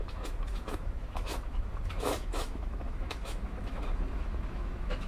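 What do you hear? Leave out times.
Close-up eating sounds: saucy noodles being slurped and chewed, with wet smacking and clicking mouth noises coming in irregular bursts over a steady low hum.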